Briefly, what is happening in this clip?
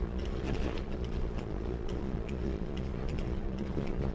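Sound of riding a bicycle through city streets with a GoPro 10: a steady rush of wind and road noise on the microphone, with frequent small clicks and rattles, and passing traffic.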